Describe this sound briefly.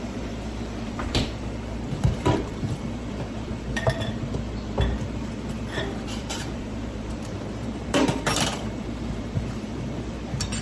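A spoon and other utensils clinking and knocking against metal cooking pots, in scattered separate strikes.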